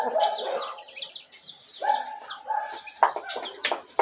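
Domestic hens clucking, with two drawn-out calls and rapid high chirping throughout, and a few sharp taps near the end.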